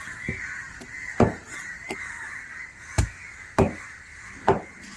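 A large cleaver-like knife chopping through fish onto a table, about seven sharp chops at irregular intervals, the loudest about two and a half seconds in.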